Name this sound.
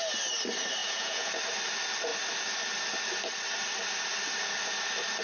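miter saw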